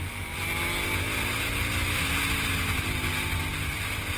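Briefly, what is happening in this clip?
Motorcycle engine heard from on board, its pitch climbing under acceleration and falling back several times as the rider accelerates, shifts and slows through the bends, over steady wind rush on the microphone.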